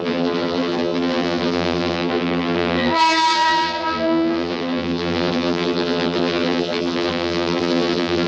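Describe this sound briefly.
Trains rolling along the platform tracks: a steady rumble of wagons and wheels on rails with a low steady hum.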